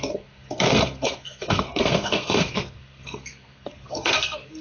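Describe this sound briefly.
Metal clinks and knocks of hand tools and fittings being worked at an air-conditioner outdoor unit, in irregular clusters.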